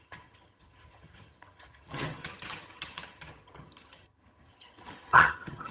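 Board and plaster being prised and pulled off an old wall by hand: quiet scraping and crumbling, with a louder scrape about two seconds in and a short, sharp, loud noise near the end.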